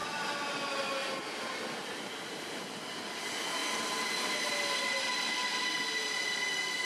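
ÖBB class 4744 Cityjet electric multiple unit (Siemens Desiro ML) pulling in along the platform and slowing, with a rumble of wheels on rail. Its electric traction drive gives a whine of several stacked tones that falls in pitch for the first couple of seconds and then holds steady.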